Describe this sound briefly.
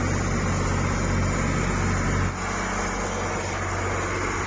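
Passenger boat's diesel engine running steadily with a deep hum.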